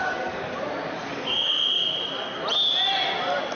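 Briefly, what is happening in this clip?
Voices shouting in a large hall.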